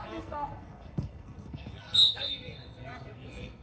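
Referee's whistle on a football pitch: one short, shrill blast about halfway through, the loudest sound here, over distant players' voices. A dull knock comes about a second in.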